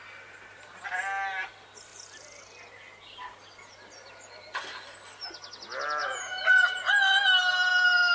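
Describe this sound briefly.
Farmyard birds calling: chickens clucking with a rooster crowing, many calls overlapping.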